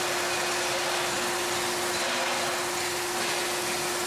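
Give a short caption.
Sugar-coating pan machine running with a steady hum under a steady hiss of compressed air, as its spray gun atomizes liquid into a fine mist while the gun's air pressure is adjusted.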